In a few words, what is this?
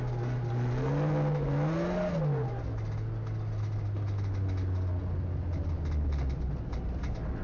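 car engine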